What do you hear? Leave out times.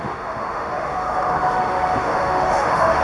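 Beechcraft King Air C90's twin PT6A turboprop engines running as the aircraft rolls out on the runway after landing.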